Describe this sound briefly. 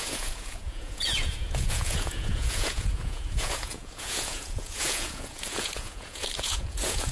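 Footsteps of a person walking through grass and dry weeds, irregular and uneven, with low rumble from the microphone being carried.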